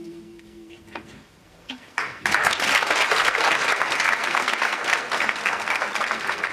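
The last held note of a small a cappella vocal ensemble dies away about a second in, then an audience breaks into applause about two seconds in, loud and sustained.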